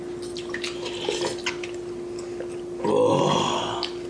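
Close-up eating sounds: light clicks of a spoon and fork against bowls and wet mouth sounds over a steady low hum. About three seconds in there is a short, louder throat sound.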